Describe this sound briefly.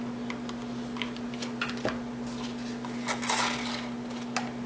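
Stiff cardstock paper petals being handled, glued and pressed together by hand: scattered light clicks and taps.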